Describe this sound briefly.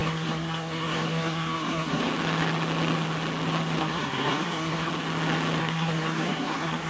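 Steady drone of a Short Sunderland flying boat's four radial engines in cruising flight.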